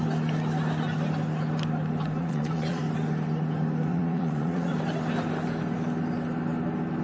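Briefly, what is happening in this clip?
Steady drone of a classic Mini's engine running at an even road speed, heard from inside the cabin.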